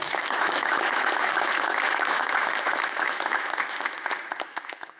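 Audience applauding: many hands clapping at once, thinning out and dying away over the last second or so.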